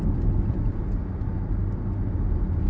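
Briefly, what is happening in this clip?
Low, steady rumble of a car heard from inside the cabin: engine and road noise with no other sound on top.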